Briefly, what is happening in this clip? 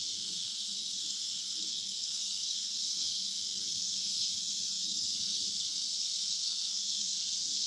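A steady chorus of insects, an even high-pitched hiss.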